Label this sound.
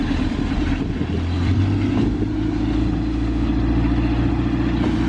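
engine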